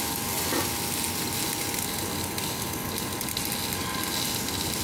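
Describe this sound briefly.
MIG welding arcs crackling and sizzling steadily as two welders run beads on steel checker plate.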